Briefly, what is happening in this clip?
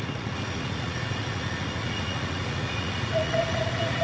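Grid-scale liquid air energy storage plant running just after start-up: a steady low hum under an even rushing noise as the plant vents a plume of vapour.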